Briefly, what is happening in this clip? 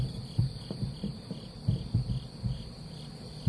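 Night insects chirring in a steady high trill.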